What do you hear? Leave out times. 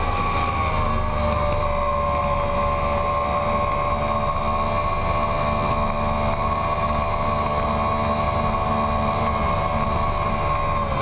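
Yamaha sportbike engine running hard on a racetrack over steady wind rush.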